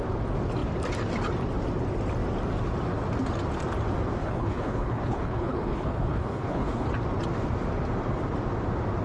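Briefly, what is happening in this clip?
Steady rushing noise of river current flowing below a dam spillway, with a few faint ticks.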